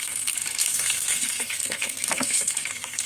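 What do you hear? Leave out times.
Chicken pieces sizzling in hot oil in a non-stick frying pan, with a wooden spatula scraping and knocking against the pan as the pieces are turned.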